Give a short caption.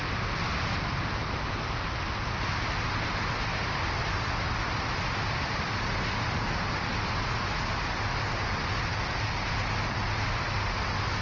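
Cessna 140A light plane in flight: a steady mix of engine and propeller with loud wind noise, including a constant low hum. It stays even throughout, with no change in power.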